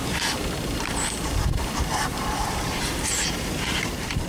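Soft rustling and shuffling of a person moving in a wooden box stand, close to the microphone, with one low thump a little under two seconds in.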